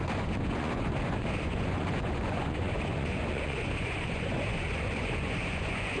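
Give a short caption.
Strong wind on the microphone: a steady low rumble with a hiss over it.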